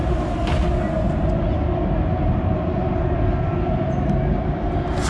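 Steady low rumble of city traffic with a steady hum over it, and two short sharp clicks, one about half a second in and one about four and a half seconds in.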